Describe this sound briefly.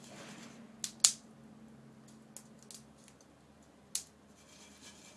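A wood fire crackling under a long-handled pan of roasting chestnuts: a handful of sharp, separate snaps.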